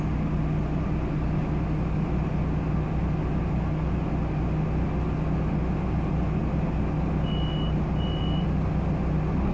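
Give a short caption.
Cabin sound of a Solaris Urbino 18 III articulated bus, powered by a DAF PR228 diesel through a Voith D864.5 four-speed automatic.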